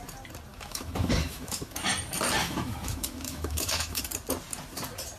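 Toy poodle's claws clicking irregularly on a hard floor as it moves about, with a brief rustle about halfway through.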